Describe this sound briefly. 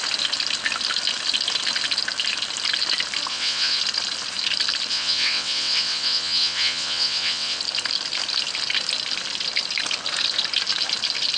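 Pork satay on lemongrass stalks deep-frying in hot oil in a wok: steady, dense sizzling and crackling of bubbling oil.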